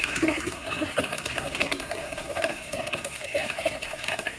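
Water poured from an aluminium can into a stainless steel cocktail shaker in a steady stream, stopping near the end.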